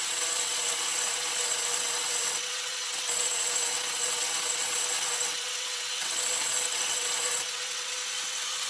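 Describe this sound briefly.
Small handheld rotary grinder running steadily with a constant motor whine.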